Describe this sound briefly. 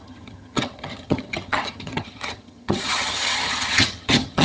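Hands working small parts into a wooden lattice frame on a wooden tabletop.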